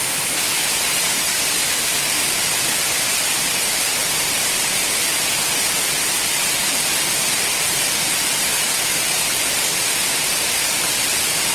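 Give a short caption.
Waterfall heard close up: a steady, even rush of falling water, bright and hissy, with little low rumble.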